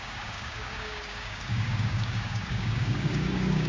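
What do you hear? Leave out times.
A faint, steady hiss like rain falling.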